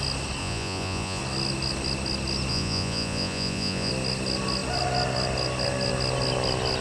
TaoMi Lane, Puli Township - Morning, mountain road
Early morning, Bird calls, Frogs sound, Sound of insects, Chicken sounds
Zoom H2n MS+XY
Nantou County, Puli Township, 桃米巷11號, 30 April 2015